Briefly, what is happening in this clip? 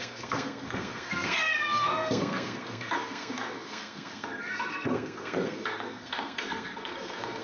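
Plastic sheeting of a moving puppet costume crinkling and crackling.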